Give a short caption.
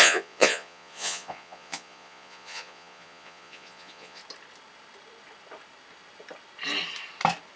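A woman coughing and clearing her throat in short bursts: a couple of single coughs.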